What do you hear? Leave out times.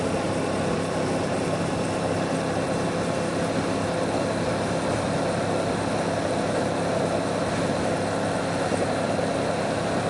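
Yamaha MT-07's parallel-twin engine running at a steady cruise, its pitch hardly changing, over a constant rush of road and wind noise.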